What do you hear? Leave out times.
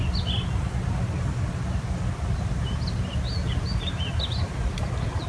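A small bird chirping in short, quick notes.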